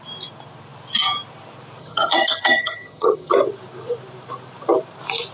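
A wrench clinking and clicking against metal while bolts holding an engine's cooling fan are tightened: scattered short clinks, one with a brief metallic ring, over a faint low hum.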